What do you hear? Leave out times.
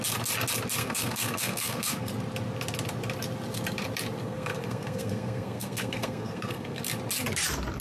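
Ratcheting screwdriver with a hex bit clicking as it drives in the bolts of a motorcycle fender eliminator bracket.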